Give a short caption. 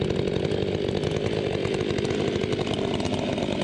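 Two Stihl chainsaws, an MS 500i and an MS 462 C, both fitted with free-flowing aftermarket mufflers (a Buckshot and a Barkbox), running together. They hold steady at high revs.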